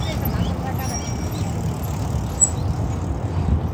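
Outdoor city-park ambience dominated by a steady low rumble, with faint voices of passers-by and a few thin bird chirps near the start.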